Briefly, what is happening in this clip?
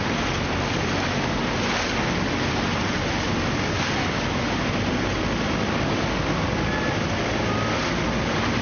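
Rhine Falls rushing: a loud, unbroken roar of falling and churning water, with wind buffeting the microphone now and then and a low steady hum underneath.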